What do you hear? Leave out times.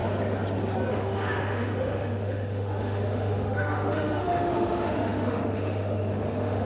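Badminton rackets striking a shuttlecock during rallies, sharp clicks at irregular intervals, over a chatter of voices and a steady low hum in a large hall.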